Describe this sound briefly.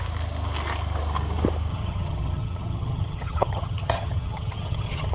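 Suzuki Jimny 4x4 engine running at low revs as it crawls over rocks and dirt.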